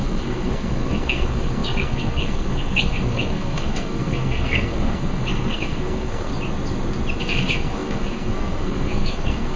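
Young chickens peeping: short high chirps in scattered clusters throughout, a few sliding down in pitch.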